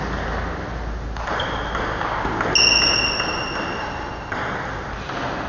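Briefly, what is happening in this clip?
Table tennis ball clicking off bats and the table during rallies.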